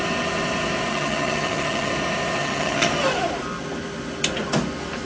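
VHS deck of a GoVideo VR4940 DVD/VCR combo rewinding a tape: a faint, steady motor whir that winds down about three seconds in, followed by a few soft mechanical clicks from the tape transport.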